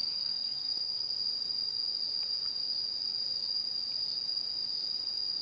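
Insects droning in one steady, high-pitched chorus without a break.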